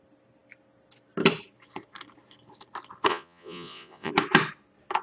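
Handling a cardboard trading-card box and a hard clear plastic card holder on a wooden table: a string of short clicks, knocks and brief rustles as the holder is lifted out of its foam insert.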